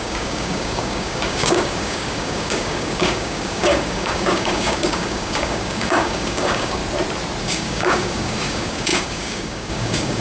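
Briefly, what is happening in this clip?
Lego bricks being handled and pressed together.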